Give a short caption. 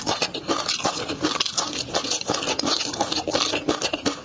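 Close-miked eating sounds of someone eating peanut sauce: a dense, unbroken run of small mouth clicks and smacks.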